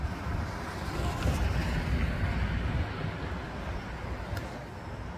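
City traffic and road noise heard while driving, a steady rumble that swells for a couple of seconds in the middle and then eases.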